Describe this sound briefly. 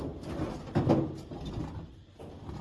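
A machine hums steadily.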